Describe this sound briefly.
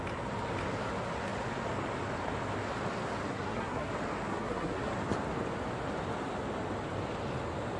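Steady outdoor wind and water noise with a low hum beneath it and a few faint clicks.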